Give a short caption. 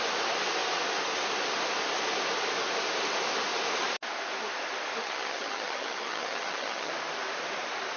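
Jōren Falls, a tall waterfall plunging into its pool, making a steady, even rush of falling water.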